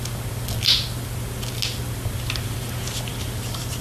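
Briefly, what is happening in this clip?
A few faint, sharp clicks from hands working with cardstock and foam tape.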